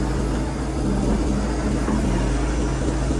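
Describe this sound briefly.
Kobelko SK200 excavator's diesel engine running steadily under working load as the boom and arm dig and swing a bucket of wet earth, heard from the operator's cab.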